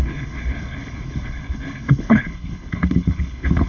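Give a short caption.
Wind and sea noise on an action camera aboard a sportfishing boat.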